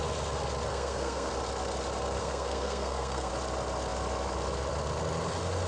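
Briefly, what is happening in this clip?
John Deere tractor's engine running steadily under load, driving a front-mounted Teamco Snowblast snowblower as it throws deep snow: a low engine drone under a steady rushing hiss.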